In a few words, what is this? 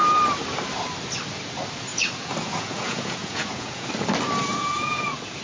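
monkey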